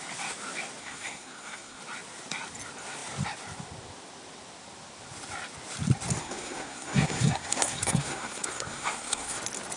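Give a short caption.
Boston Terrier whimpering faintly during ball play.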